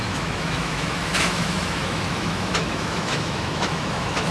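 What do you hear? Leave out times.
Union Pacific heritage passenger cars rolling past on the rails with a steady rumble.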